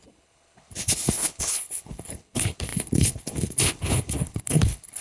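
Loud rustling and crinkling with irregular sharp knocks, starting about half a second in after near silence.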